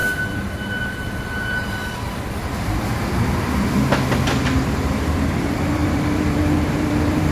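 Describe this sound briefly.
Factory machinery running steadily, with several humming tones that rise, fall and change from time to time over a continuous mechanical rumble.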